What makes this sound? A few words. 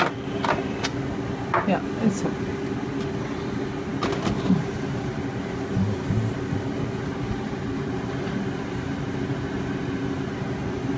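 pressure canner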